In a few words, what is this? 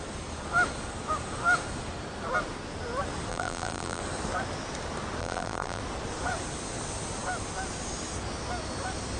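goose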